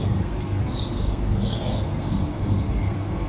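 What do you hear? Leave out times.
Small birds chirping, many short high notes repeated irregularly and overlapping, over a steady low background rumble.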